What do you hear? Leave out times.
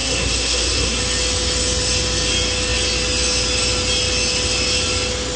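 Argon TIG welding arc burning steadily as a bead is run on a pipe flange joint.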